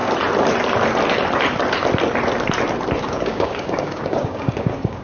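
Crowd of schoolchildren applauding, dense at first and thinning out to scattered claps toward the end.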